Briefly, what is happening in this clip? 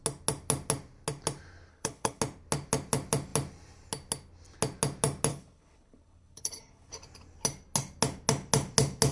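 Small hammer tapping an old bearing race used as a drift, driving a freezer-chilled tapered roller bearing outer race into a BMW 188 differential's output-shaft bearing housing.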